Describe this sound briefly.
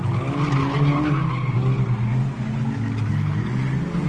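A pack of small 1600-class race cars running hard around the track, several engines at once, their pitch rising and falling as they accelerate and back off.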